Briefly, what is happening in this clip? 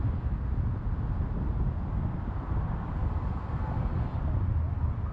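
Wind on the microphone and the rumble of a car driving.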